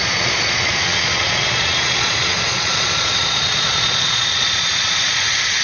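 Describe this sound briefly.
Jet airliner's engines running with a steady whine over a rumble.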